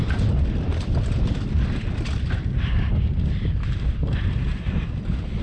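Mountain bike riding fast down a dirt forest trail: wind buffeting the camera's microphone as a heavy rumble, with tyre noise on the dirt and frequent rattles and clicks from the bike over rough ground.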